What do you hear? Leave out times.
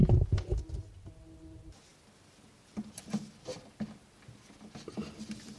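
Handling noise as cables and fittings under a desk are worked by hand: scattered light clicks and rustles.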